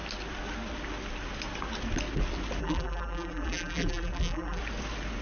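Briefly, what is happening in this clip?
Close-miked eating of chowmein noodles by hand: scattered wet mouth clicks and smacks of chewing.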